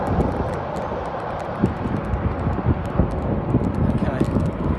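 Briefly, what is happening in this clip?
Road train overtaking a bicycle at close range.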